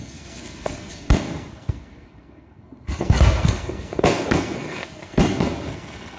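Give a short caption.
Aerial firework shells bursting close overhead.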